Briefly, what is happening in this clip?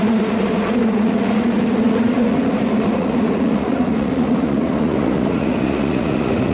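Tokyo Metro 18000 series subway train running, heard from inside the car: a loud, steady rumble of wheels on rail with humming tones that drift slowly up and down in pitch as the speed changes.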